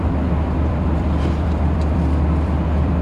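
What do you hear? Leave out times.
Cabin noise inside a Boeing 737-800: the engines and air systems give a steady low rumble and hum.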